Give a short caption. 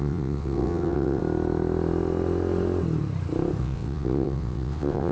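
Suzuki GSX-S150's single-cylinder engine running through an aftermarket SARP exhaust while riding, a loud exhaust note.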